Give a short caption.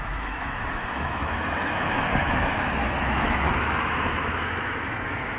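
A car passing on the road.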